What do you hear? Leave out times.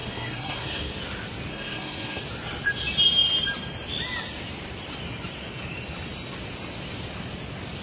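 Birds chirping and calling in short high-pitched phrases that come and go, over a steady background hiss.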